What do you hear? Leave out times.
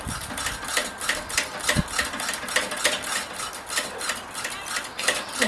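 Hand feed pump on a 5-inch gauge live-steam locomotive being worked, filling the boiler with water.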